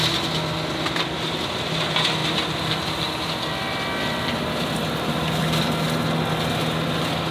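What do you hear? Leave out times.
John Deere 2038R compact tractor's three-cylinder diesel running under load while driving a flail mower through tall brush.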